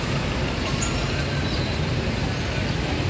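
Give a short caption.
Steady low rumble of street traffic around a busy market.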